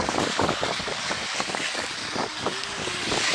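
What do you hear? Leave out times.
Small sea waves washing onto a sandy shore, surging and easing, with wind buffeting the microphone throughout.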